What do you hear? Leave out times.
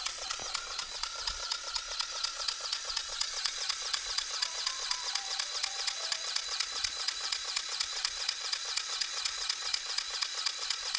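Cordless DeWalt grease gun running steadily, its pump ticking rapidly and evenly, as grease is forced into the excavator's track adjuster to take up the slack in the track.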